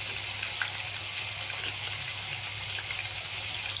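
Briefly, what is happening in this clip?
Battered fish pieces deep-frying in hot oil make a steady sizzle. A few faint knocks come through it as a slotted spoon touches the pan while turning and lifting out the fried pieces.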